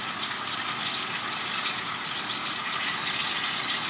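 Noodles cooking in a bubbling miso-butter sauce in a frying pan, giving a steady sizzle.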